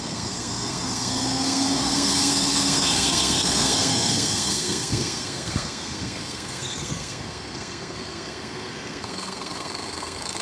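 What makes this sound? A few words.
bus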